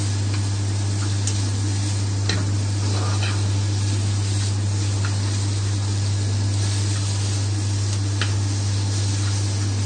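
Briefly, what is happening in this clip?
Sliced onion, capsicum, tomato and green chillies sizzling in hot oil in a frying pan, with a wooden spatula stirring and clicking against the pan now and then.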